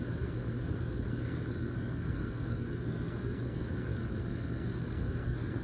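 Steady low hum with a hiss above it: room background noise.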